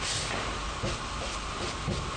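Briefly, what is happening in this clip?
Paintbrush bristles swishing across a cabinet's side panel as a thin coat of paint is brushed on.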